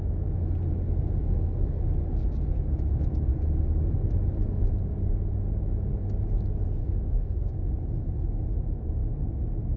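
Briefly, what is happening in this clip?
A car driving along a sealed road: a steady low rumble of tyres and engine.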